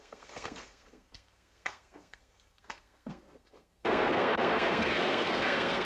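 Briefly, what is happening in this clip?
Clicks and knocks of a rifle being handled.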